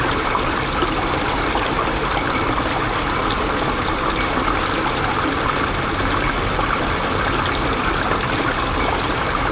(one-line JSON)
{"title": "Levee Gravity Drain, Valley Park, Missouri, USA - Levee Gravity Drain", "date": "2020-08-22 13:53:00", "description": "Levee Gravity Drain. Ambient and contact mic.", "latitude": "38.55", "longitude": "-90.49", "altitude": "134", "timezone": "America/Chicago"}